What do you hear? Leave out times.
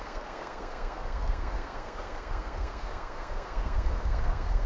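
The Eel River flowing over a gravel bar and riffles: a steady rush of running water.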